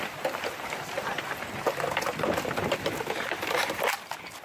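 Footsteps of a pack of runners on asphalt: many quick, irregular footfalls over a steady outdoor rush. The sound cuts out completely for a moment near the end.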